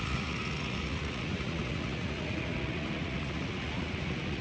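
A steady rushing noise with a heavy low rumble and no distinct engine note.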